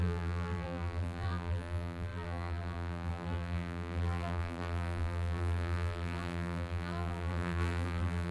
Luzhou, New Taipei City - Crossroads Edge
Crossroads Edge, Traditional temple parading, Traffic Noise, Binaural recordings, Sony PCM D50 + Soundman OKM II